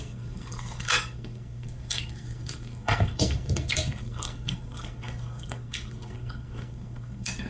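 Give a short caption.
Close-up mouth sounds of biting into and chewing lemon and lime wedges: irregular wet clicks and smacks, a few louder, over a faint low steady hum.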